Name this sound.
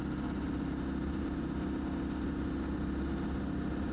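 boat engine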